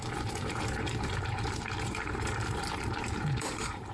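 Pot of sour curry simmering on an electric hob while a metal spoon stirs the vegetables, with soft bubbling and small scrapes. There is a sharper clink of the spoon against the stainless steel pot near the end.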